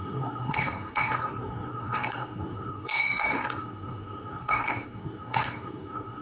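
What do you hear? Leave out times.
A metal utensil clinking and scraping against a ceramic bowl while cooked rice is stirred with sushi vinegar.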